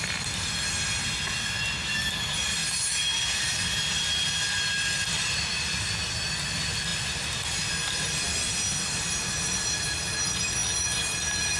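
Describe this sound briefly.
Loaded coal hopper cars rolling past: a steady low rumble of wheels on the rails, with several high-pitched wheel squeals coming and going over it.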